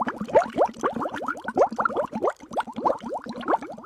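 Water bubbling: a quick, dense run of bubble plops, each a short tone rising in pitch.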